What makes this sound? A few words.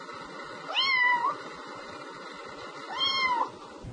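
cat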